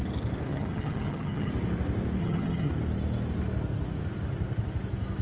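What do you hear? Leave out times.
Tricycle's motorcycle engine running steadily at low speed, a continuous low engine drone.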